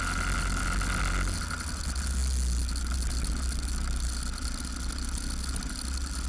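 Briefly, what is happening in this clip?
Go-kart engine running at racing speed on a lap, its note swelling several times along the straights and easing off in between. A heavy low rumble from wind on the onboard microphone runs under it.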